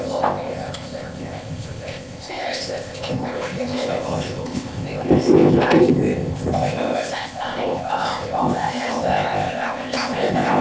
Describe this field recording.
Bar interior of Café de Oranjerie. Recorded with Zoom H2 internal mics.